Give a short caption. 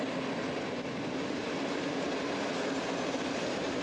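A long train of four-axle Uacs cement hopper wagons rolling past on the rails. The rolling noise is loud and steady, with a steady low tone running underneath.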